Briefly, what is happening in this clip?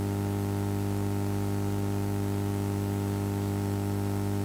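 Steady electrical hum, a low buzz with a stack of higher overtones, over a constant hiss of background noise.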